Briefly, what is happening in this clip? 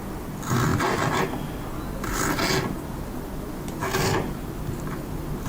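A knife slicing cherry tomatoes on a plastic cutting board.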